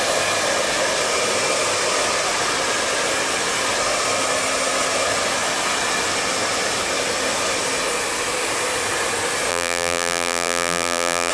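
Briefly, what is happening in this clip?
Handheld hair dryer blowing on wet hair: a steady rushing hiss with a faint steady hum beneath it.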